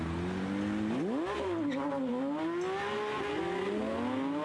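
Porsche 911 GT3 RS flat-six engine revving as the car accelerates past. The note jumps up sharply about a second in, dips, then climbs steadily again through the revs.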